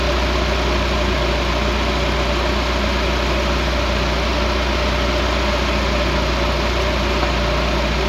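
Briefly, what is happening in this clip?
Engine idling on a Weber 32/36 DGV-type two-barrel carburetor while the idle mixture screw is turned leaner.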